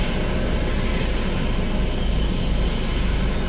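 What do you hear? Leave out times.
Steady low rumble of airport ramp noise from aircraft and ground-vehicle engines, heard through a vehicle's windshield.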